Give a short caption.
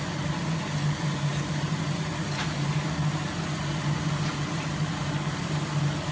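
A steady low hum with a faint even hiss from black mustard seeds just added to hot oil in a cast-iron pan, and a few faint ticks, about three over the stretch.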